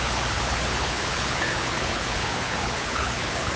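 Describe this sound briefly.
Steady rushing of water pouring down the granite walls of the 9/11 Memorial reflecting pool, an even roar of falling water with no breaks.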